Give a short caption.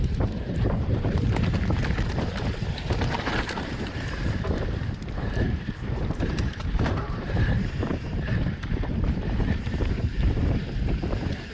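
Wind buffeting the microphone of a camera carried along an enduro trail at riding speed, with frequent knocks and rattles.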